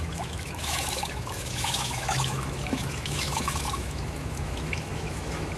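Swimming-pool water trickling and lapping at the pool's edge, with a low steady hum underneath.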